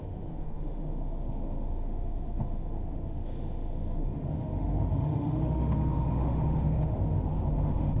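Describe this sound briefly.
Diesel engine of a Mercedes-Benz Citaro city bus running, a loud steady low drone that swells and eases slightly.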